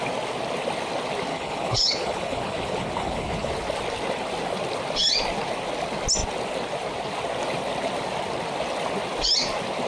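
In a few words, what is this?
seedeater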